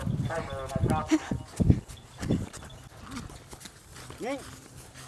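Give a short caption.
Footsteps and footfalls crunching and thudding on dry straw stubble as a person and elephants move across the ground.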